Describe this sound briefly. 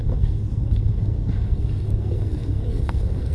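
Wind rumbling on the microphone, a steady low noise with a few faint ticks.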